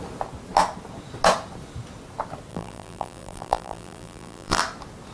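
Snap-on lid of a small clear plastic spiderling enclosure being pressed into place by hand: three sharp plastic clicks, the last and loudest near the end, with faint taps and ticks between.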